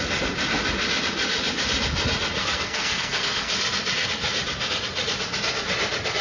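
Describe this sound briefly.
Steam train hauled by a preserved LNER Pacific locomotive running past, its coach wheels clattering rapidly over the rail joints.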